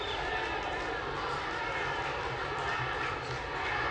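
Stadium crowd noise: a steady din of many voices from the stands.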